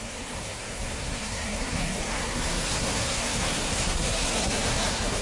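Rushing water: a steady, even noise that grows gradually louder.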